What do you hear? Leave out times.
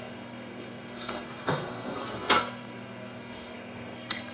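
Cutlery clinking and scraping against a plate several times during eating, over a steady low hum.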